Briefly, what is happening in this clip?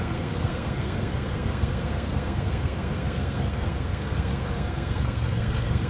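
Outdoor ambience: a steady low rumble with many faint, short, high chirps scattered throughout and a few faint clicks.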